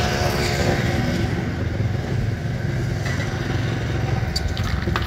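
Steady rumble of road traffic, with one motor vehicle's engine hum that fades out about a second in. A few sharp clicks near the end.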